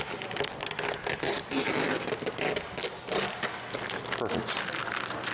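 Gloss vinyl wrap film being peeled off the car panel and crumpled, a dense crackling with many small quick clicks: the trimmed excess film around the fuel door being pulled away.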